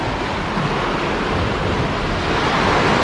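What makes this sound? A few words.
sea waves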